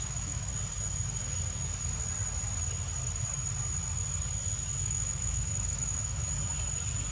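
Insects calling in one steady high-pitched note, over a constant low rumble.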